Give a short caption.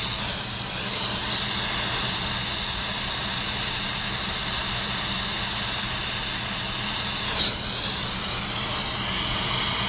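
Hand brazing torch burning steadily on a brass pipe adapter, a loud hiss with a high whistle on top.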